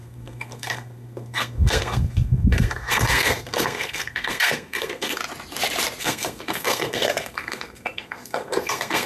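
Perfume box being opened and the bottle taken out: irregular rustling, scraping and light clicks of cardboard packaging in the hands, with a few dull knocks about one and a half to two and a half seconds in.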